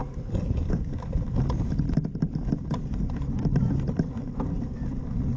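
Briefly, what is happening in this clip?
Wind buffeting the microphone of a rider-mounted camera on a cyclocross bike, with a steady rumble and frequent rattles and knocks from the bike jolting over rough grass.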